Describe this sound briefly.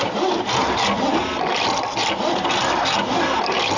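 Lucky Engineering automatic sushi rice-forming machine running, a steady mechanical clatter of rapid ticks and knocks as it shapes nigiri rice portions.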